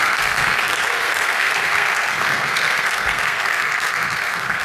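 Audience applauding, many hands clapping steadily and beginning to thin out near the end.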